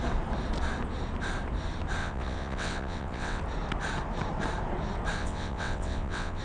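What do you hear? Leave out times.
A runner panting hard.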